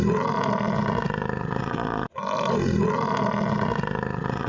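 Heavy, rasping breathing of a large animal, meant as a buffalo's: two long breaths of nearly three seconds each, with a brief gap between.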